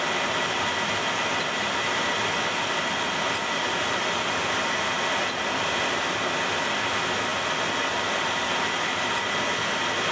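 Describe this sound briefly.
F-14 Tomcat's jet engines running with a steady high-pitched whine over a loud rush of air, heard from inside the cockpit as the jet taxis on the carrier deck.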